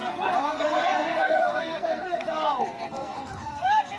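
A group of men talking and calling out at once, several voices overlapping in a loud, steady chatter.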